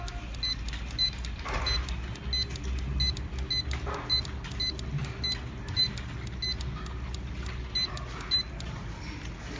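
Handheld 2.4 GHz wireless barcode scanner giving a short, high beep at each good read of a waybill barcode, about every half second, stopping near the end.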